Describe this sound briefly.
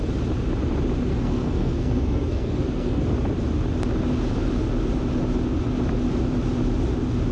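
A boat's 250-horsepower outboard motor running at speed, a steady drone with a constant hum, under wind buffeting on the microphone and the rush of water along the hull.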